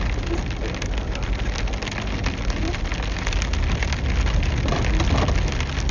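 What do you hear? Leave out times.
Rain pattering on a Jeep's roof and windshield, heard from inside the cabin, over a steady low rumble of engine and tyres on a rough dirt road.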